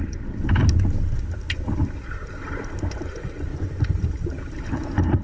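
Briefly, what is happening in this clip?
Underwater noise heard through a camera's waterproof housing as a freediver swims: a steady low rumble of moving water with scattered clicks and knocks.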